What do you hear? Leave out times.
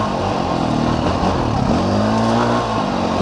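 Dirt bike engine under way, its pitch climbing and falling again and again as the throttle is opened and shut.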